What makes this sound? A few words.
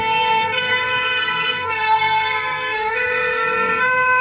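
fire siren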